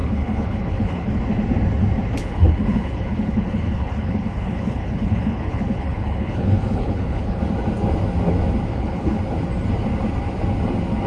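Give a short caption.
Sunrise Seto sleeper train, a 285 series electric multiple unit, running along the line, heard from inside the compartment as a steady low rumble.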